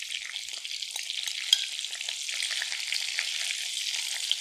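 Small stuffed eggplants frying in hot mustard oil in a kadai, a steady sizzle full of small crackles. There is one sharper click a little under two seconds in.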